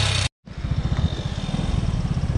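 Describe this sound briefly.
Motorcycle engine revving up and down again and again.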